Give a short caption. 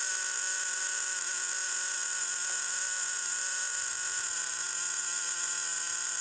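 Small two-stroke nitro glow engine of a Traxxas T-Maxx RC truck idling.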